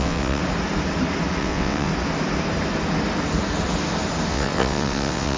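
Meiji electric piston air compressor running steadily, its motor and pump making a continuous mechanical hum. There is one sharp click near the end.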